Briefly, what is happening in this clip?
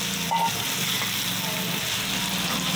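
Pumpkin cubes sizzling in hot oil and masala in a kadhai while a steel ladle stirs them.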